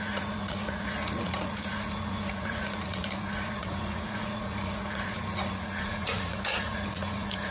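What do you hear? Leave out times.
Electric drum sample coffee roaster running with a steady motor-and-fan hum, the beans tumbling in the rotating drum with a rhythmic swish, and a few scattered sharp clicks. The beans are in their development time after first crack.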